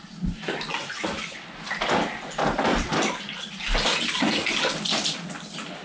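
Water sloshing in a small plastic bucket as a sponge and cloth rags are dipped in and pulled out, in short uneven strokes.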